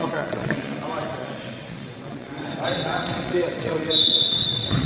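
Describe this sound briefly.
Basketball bouncing on a hardwood gym floor, with scattered impacts and indistinct voices echoing in a large hall.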